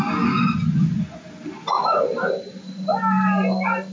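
Film trailer soundtrack playing: a deep rumble of score in the first second, then a voice speaking from about two seconds in, over a low steady hum.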